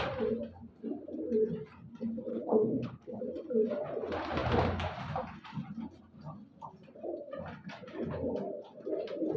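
A loft full of teddy pigeons cooing over and over in a small room, with a short rush of wing flapping about halfway through.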